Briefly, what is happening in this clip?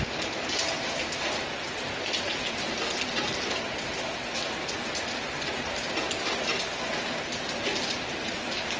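Heavy rain falling steadily, with many sharp drop hits over an even wash of noise.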